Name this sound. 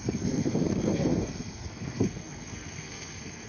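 wind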